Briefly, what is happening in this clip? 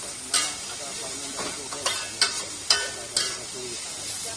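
Sliced bamboo shoots sizzling in hot oil in a wok, a steady hiss, while a spatula stirs them and scrapes and knocks against the pan in sharp irregular clicks, about a dozen in all.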